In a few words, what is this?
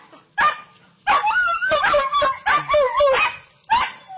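dog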